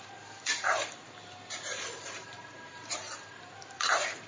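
A metal ladle stirring thick curry in a cooking pot, knocking and scraping against the pot a few times, loudest about half a second in and again near the end, over a faint low hum.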